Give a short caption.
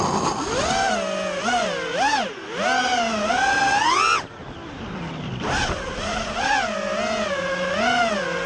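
Onboard audio of a racing quadcopter's XNOVA RS2206 2500kv brushless motors and propellers whining, the pitch rising and falling with the throttle.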